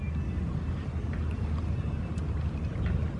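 Steady low rumble of outdoor background noise by open water, with no distinct event standing out.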